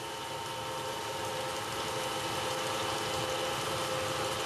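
Water-wheel drive train running steadily: a roller chain turning an old Dodge gearbox. It makes a continuous mechanical whir with several steady tones, growing slightly louder.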